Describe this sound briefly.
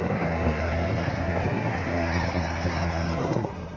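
Diesel engine of heavy earthmoving equipment running steadily.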